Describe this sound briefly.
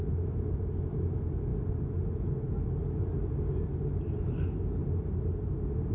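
Steady cabin noise of an Airbus A220-300 in cruise: an even, low roar of airflow and its Pratt & Whitney PW1500G geared turbofan engines, heard from inside the cabin by the wing.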